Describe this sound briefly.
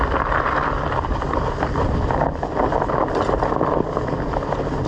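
Steady ride noise from a bicycle on a rough dirt trail: wind rushing over the action camera's microphone, with tyre rumble and small knocks and rattles from the bike.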